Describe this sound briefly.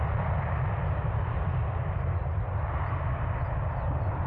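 Airbus A330-200's twin Rolls-Royce Trent 700 turbofans at takeoff thrust during the takeoff roll: a loud, steady jet engine noise with a heavy low rumble.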